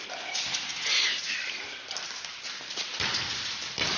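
Indoor football on a hard sports-hall floor: a run of quick footsteps and ball taps, with a sharper knock just after three seconds in.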